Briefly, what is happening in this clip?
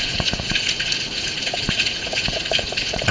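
Underwater ambience heard through a diving camera housing: a dense, constant crackling and clicking over the rocky seabed.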